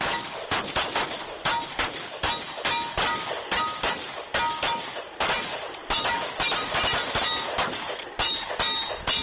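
Pistol fired in a long rapid string, about two to three shots a second, at steel plate targets. Many of the shots are followed by a short clear ring as a bullet hits the steel.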